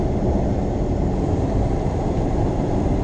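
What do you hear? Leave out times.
Semi truck cruising at highway speed, heard from inside the cab: a steady drone of diesel engine and tyre noise with no clear change.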